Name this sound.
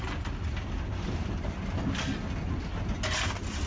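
steam locomotive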